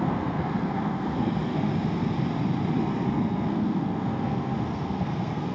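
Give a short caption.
Airbus A320-232 jet engines (IAE V2500 turbofans) at takeoff thrust: a loud, steady jet engine noise through the takeoff roll and climb-out, swelling slightly as the aircraft climbs away.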